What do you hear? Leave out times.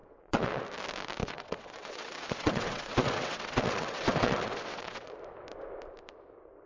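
Stealth Fireworks Fire Cube 25-shot firework cake firing its finale.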